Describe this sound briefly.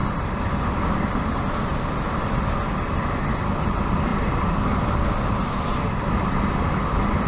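Motorcycle on the move at road speed.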